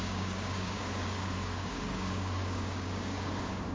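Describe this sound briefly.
Fishing boat's engine running steadily under way, a constant low drone, over the rush of the wake water and wind.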